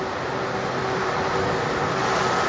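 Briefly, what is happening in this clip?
Freight train of covered box wagons rolling past and fading away.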